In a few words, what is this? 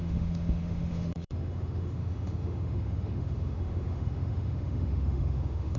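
motor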